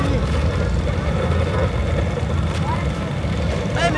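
Steady low rumble of wind buffeting the microphone, with faint voices.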